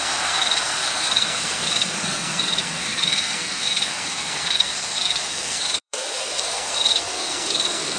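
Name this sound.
insect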